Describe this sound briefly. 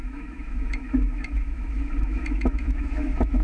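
Wind rumbling on the microphone and water rushing past the hulls of a sailing catamaran under way, with scattered sharp knocks and ticks.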